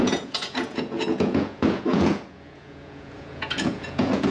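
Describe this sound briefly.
Steel parts of a 4F50N automatic transaxle (drums, planetary gear sets, clutch plates and washers) clinking and clanking against each other and the workbench as they are pulled apart and set down, in irregular sharp knocks.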